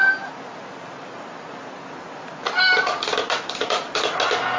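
Two short meows, one right at the start and one about two and a half seconds in. The second comes with a quick run of sharp clicks and taps.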